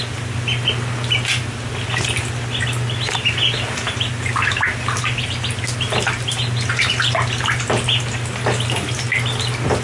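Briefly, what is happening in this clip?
Mallard ducklings peeping, many short high calls over and over, with a steady low hum underneath.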